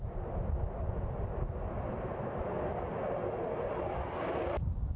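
F-16 fighter jet taking off in afterburner: loud steady jet noise over a deep rumble. The upper part of the noise cuts off abruptly near the end, leaving only a low rumble.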